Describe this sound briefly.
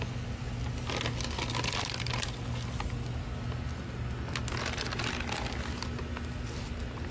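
Plastic bag of shrimp crinkling in four separate bursts as it is handled, over a steady low rumble.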